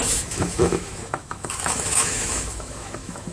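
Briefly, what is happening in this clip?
Young cockatiel nibbling at a hand and a metal ring and shuffling about on a glass table top.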